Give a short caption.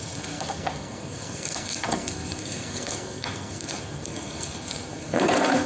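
Epson L3210 ink-tank printer's mechanism running briefly.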